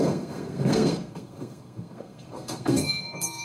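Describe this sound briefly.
Kintetsu 9200-series electric train standing at a station platform with its sliding passenger doors working: several sharp knocks of doors thudding shut.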